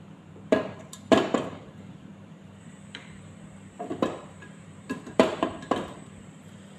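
Metal cooking pot and utensils being handled on a gas stove: a handful of short, sharp knocks and clinks at irregular intervals, over a low steady hum.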